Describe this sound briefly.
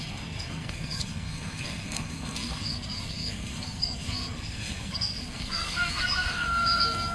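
Farmyard ambience: chickens clucking.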